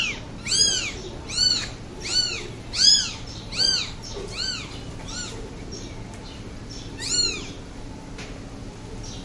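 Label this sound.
cat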